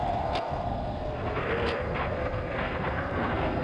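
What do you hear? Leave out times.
Thunderstorm: a continuous heavy rumble of thunder and storm noise.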